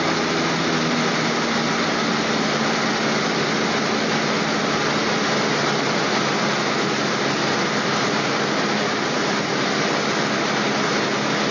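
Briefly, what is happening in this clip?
Cessna 172SP's four-cylinder Lycoming engine and propeller droning steadily in flight, heard inside the cabin.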